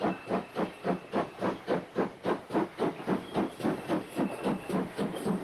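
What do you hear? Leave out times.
Steam locomotive City of Truro, a GWR 'City' class 4-4-0, working a train.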